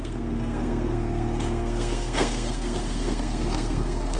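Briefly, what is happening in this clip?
JCB long-reach excavator's diesel engine running steadily while the boom and bucket work.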